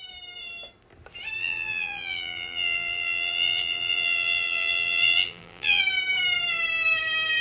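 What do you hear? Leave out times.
A small furry pet's long, high, drawn-out meow-like wail, given as two calls.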